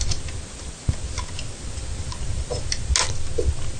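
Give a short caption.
Irregular sharp clicks and taps of plastic laptop casing and parts being handled during disassembly.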